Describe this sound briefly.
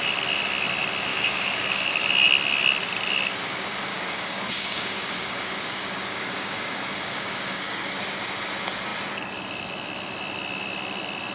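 A track worker's cutting tool working a steel rail and throwing sparks, with a steady high hissing whine.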